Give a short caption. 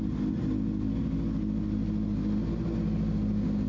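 Honda CB650R's inline-four engine idling steadily just after a cold start, breathing through an aftermarket Orion Shorty exhaust.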